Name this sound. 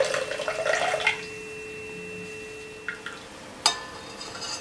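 pouring liquid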